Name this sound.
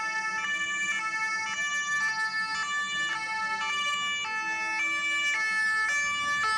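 siren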